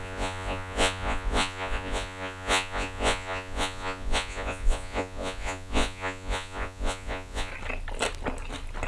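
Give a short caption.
A person chewing bossam close to the microphone.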